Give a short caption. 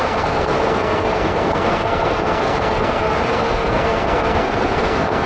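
Hydraulic excavators working.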